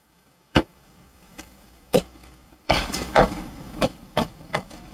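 Irregular taps on an interactive display board's screen, about eight in all, the strongest a little past halfway.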